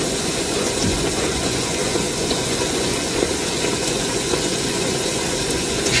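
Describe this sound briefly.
Bacon sizzling and frying in an enameled cast iron Dutch oven, a steady hiss with scattered small crackles.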